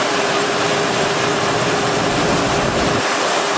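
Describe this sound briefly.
Claas Lexion combine harvester running while its unloading auger pours grain into a trailer: a steady machine noise with a constant hum.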